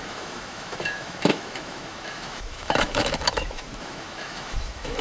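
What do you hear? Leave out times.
Oreo biscuits handled and dropped into a stainless steel mixer-grinder jar, the cookies clinking and clattering against the metal in scattered knocks.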